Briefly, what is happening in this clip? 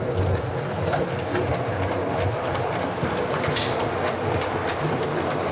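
Kit-built O gauge model tank locomotive running with a train of wagons.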